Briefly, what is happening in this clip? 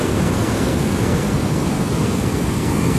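Sea surf breaking and washing in foam around rocks at the shoreline, a continuous rush of water with a deep rumble of wind on the microphone.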